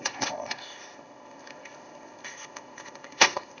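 A few small clicks and ticks as a Toshiba laptop hard drive is wiggled in its metal bracket, then one sharp click about three and a half seconds in as the drive comes free of its connector.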